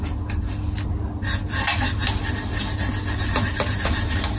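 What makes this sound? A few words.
cardboard rubbing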